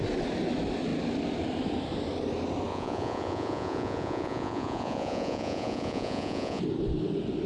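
An aircraft passing overhead: a steady rushing drone whose tone sweeps slowly up and down as it goes by.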